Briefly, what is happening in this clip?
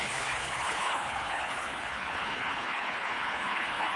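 Steady rush of road traffic passing close by, mostly tyre noise.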